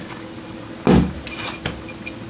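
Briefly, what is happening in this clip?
Hands kneading and squeezing glitter slime, making irregular sticky clicks and pops, some louder than others.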